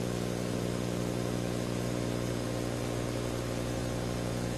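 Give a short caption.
A steady electrical hum and buzz with an even hiss, unchanging throughout: the background noise of a silent home-movie transfer.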